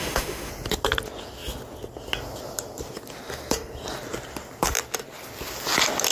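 Scattered sharp clicks and knocks, with a brief scraping rustle near the end, from a handlebar phone mount being handled and fitted.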